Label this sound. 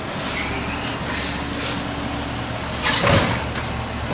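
garbage truck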